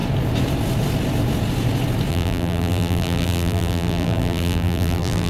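Large diesel engine running steadily with an even low hum.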